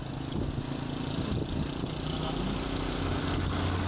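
Vehicle engine running with steady road and wind rush, heard from inside a moving vehicle.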